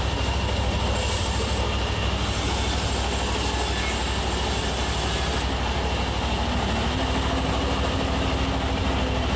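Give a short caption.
Diesel-driven band sawmill running under a steady low drone while a teak plank is fed through the blade; the cut adds a high hissing whine that comes and goes several times.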